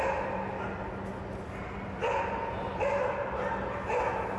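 A dog barking repeatedly, about four barks a second or so apart, over a steady low hum.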